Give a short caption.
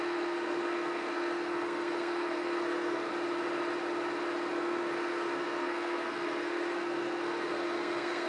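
Milling machine spindle running steadily with an end mill turning, a constant hum with one strong steady tone; no cutting is heard while the table is positioned.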